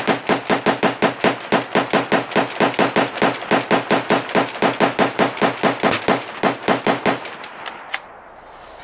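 Rapid string of gunshots, evenly spaced at about five to six a second, lasting about seven seconds and stopping abruptly, with a couple of faint single clicks after.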